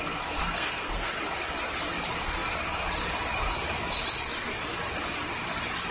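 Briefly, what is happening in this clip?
Plastic wrapping and a paper sleeve rustling and crinkling in the hands as a mini tripod is unwrapped, with many small crackles throughout.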